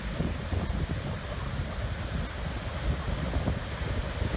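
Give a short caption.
Waves breaking and washing over shoreline rocks in high wind, with wind buffeting the microphone in a steady low rumble.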